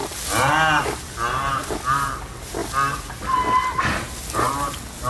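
A run of short honking animal calls, about nine in all, each rising then falling in pitch, coming every half second to a second.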